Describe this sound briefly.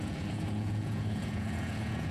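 Small garden pulling tractor's engine idling at a steady, unchanging pitch.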